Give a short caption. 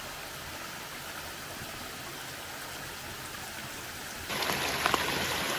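Running river water, a steady rushing noise.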